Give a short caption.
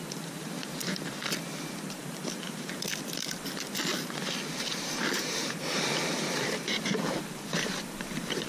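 Handling noise in a kayak: irregular clicks, knocks and rustles of pliers, landing-net mesh and a vinyl measuring mat as a bass is unhooked and laid on the mat. A few sharper knocks stand out.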